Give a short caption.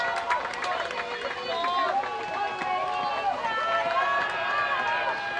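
Several excited young voices shouting and calling out over one another in celebration of a goal, with scattered short claps or knocks among them.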